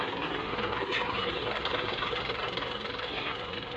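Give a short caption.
Belarus tractor's diesel engine idling steadily.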